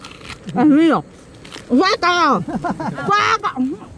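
Women's voices making three short wordless exclamations, each rising and falling in pitch, about a second apart.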